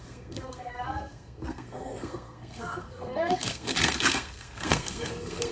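Wrapping paper crinkling and tearing as a present is unwrapped by hand, in short rustles that are strongest about three and a half and four and a half seconds in, with soft, quiet voices now and then.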